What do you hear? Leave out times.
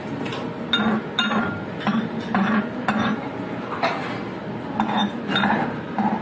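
A spoon clinking against a bowl now and then while someone eats curry dipping noodles, with small eating noises between.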